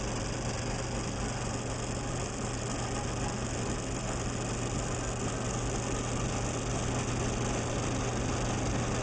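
35mm film projector running: a steady mechanical whir of its motor and film-transport mechanism, with a constant low hum.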